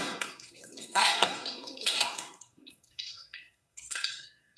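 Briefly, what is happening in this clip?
Fried tempe being lifted out of hot oil with a wire spider strainer and a metal spatula: the oil crackles and sizzles while the utensils scrape and clink against the aluminium wok, with short metallic rings.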